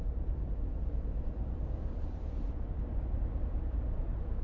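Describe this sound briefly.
Ford Mustang driving at a steady pace, heard from inside the cabin: a continuous low engine rumble mixed with road noise.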